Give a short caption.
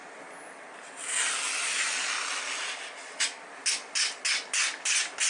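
A freshly sharpened cleaver slicing repeatedly through a held sheet of magazine paper as a sharpness test.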